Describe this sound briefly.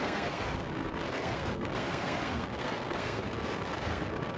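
Airflow rushing over the microphone of an RC glider's onboard camera in flight, a steady loud wind rush with the electric motor silent. The glider is gliding unpowered.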